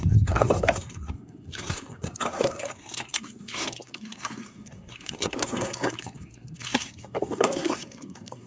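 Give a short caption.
Water being bailed out of the bottom of a small wooden bangka with a cut-off plastic bottle: scooped up and tossed over the side again and again, in irregular splashes and pours. The boat has taken on a lot of water.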